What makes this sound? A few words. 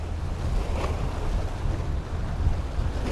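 wind and waves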